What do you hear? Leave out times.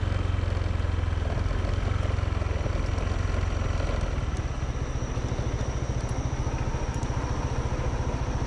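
Motor scooter engine running while riding, its pitch rising and falling with the throttle.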